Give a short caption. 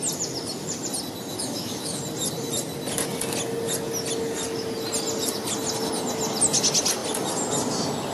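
Small songbirds chirping and calling, many short, varied high chirps and trills over a steady background hiss.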